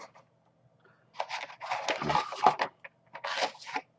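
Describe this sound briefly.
Paper leaflets and a card sleeve from the microphone's packaging being handled and shuffled, giving irregular bursts of rustling and crinkling.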